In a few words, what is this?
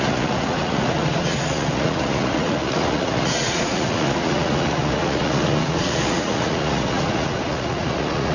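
diesel locomotive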